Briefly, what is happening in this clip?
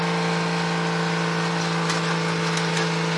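White 4000 truck's engine running steadily at road speed, heard from inside the cab, its hum drifting gently up and down in pitch as the speed changes.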